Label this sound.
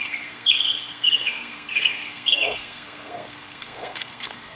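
bird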